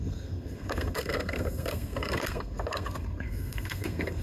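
Clear plastic packaging tray and cardboard box being handled, giving irregular sharp clicks and crackles, the loudest a little under two and a half seconds in.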